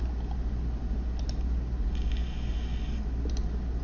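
Steady low background rumble with a few sharp mouse clicks, and a brief high buzz lasting about a second, starting a little past two seconds in.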